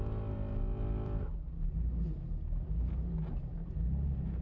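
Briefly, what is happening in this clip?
Jeep engine running under load as it drives off-road over rocky gravel, with a low steady rumble.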